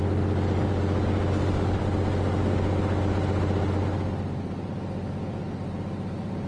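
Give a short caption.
Diesel semi truck running at steady highway speed: a deep, even engine drone over tyre and road noise.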